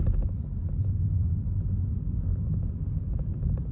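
Car driving: a steady low rumble of engine and tyre noise heard from inside the cabin. A brief pitched sound comes right at the start.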